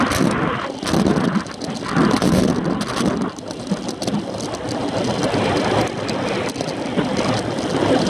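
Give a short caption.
Wind buffeting the microphone of a camera on a racing bike's handlebars.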